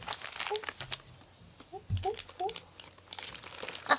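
Plastic packaging crinkling in irregular bursts as wrapped gift items are handled, with a soft thump about two seconds in.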